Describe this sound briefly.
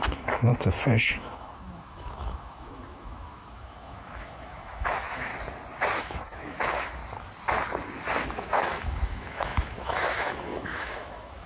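Footsteps on a sandy river bank and through dry grass, with scattered rustles and knocks.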